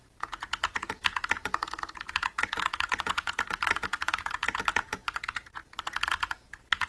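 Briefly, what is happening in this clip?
Fast, continuous typing on a GMMK TKL mechanical keyboard with tactile Holy Red Panda switches on 67 g springs, unlubed, and PBT keycaps: a dense run of keystroke clacks with a few brief pauses.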